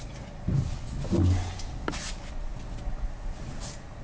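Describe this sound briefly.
Scattered knocks and light metallic clatter of tools and parts being handled and set down in a small garage.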